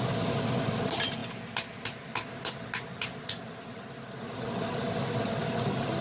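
Sharp clinks of a glass sauce bottle being tapped against a metal spoon over an enamel bowl to get the thick sauce out: one loud clink, then seven quicker, lighter taps about three a second.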